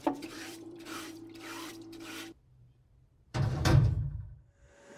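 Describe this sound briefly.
A parts washer's solvent-fed brush scrubbing a metal casting: quick, repeated rubbing strokes over a steady low hum.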